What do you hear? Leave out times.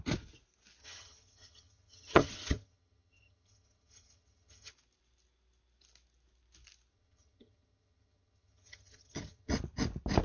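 Hand carving gouge cutting into a wooden block in bursts of quick, short scraping strokes, with pauses between the bursts and a few single sharper knocks.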